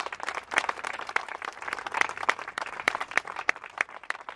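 A small group applauding: many separate hand claps at an uneven, quick pace.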